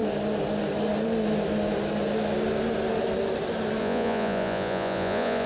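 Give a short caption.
A vehicle engine running steadily.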